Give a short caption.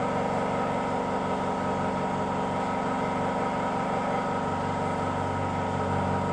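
Small portable air compressor running with a steady drone.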